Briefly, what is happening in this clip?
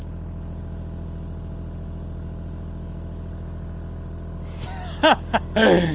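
Takeuchi TB216 mini excavator's diesel engine idling steadily.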